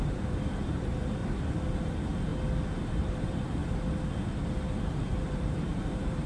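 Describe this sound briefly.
Airliner cabin noise in flight: a steady, deep rush of engine and airflow noise with a faint even hum riding on it.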